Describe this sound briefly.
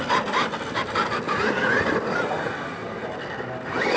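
Radio-controlled monster truck driving hard on loose dirt: tyres scrabbling and spraying dirt with a gritty scraping, and the motor whining up and down in pitch as it accelerates and slides.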